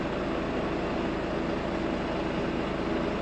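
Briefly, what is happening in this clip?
Truck engine running steadily to drive its truck-mounted loader crane, with a hum from the crane's hydraulics that shifts pitch a few times as the crane is worked.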